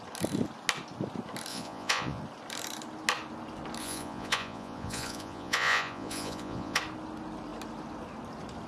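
Hand ratchet (socket wrench) clicking in uneven back-and-forth strokes as it drives a coach screw into a timber pergola brace by hand, where a drill lacks the power.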